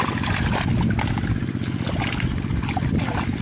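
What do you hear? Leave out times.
Shallow muddy water splashing and sloshing as hands grope through it for fish, over a steady low motor hum.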